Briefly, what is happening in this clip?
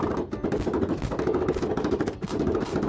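MIG welder crackling as it stitch-welds a replacement steel lower quarter panel onto a Holden Torana LJ body.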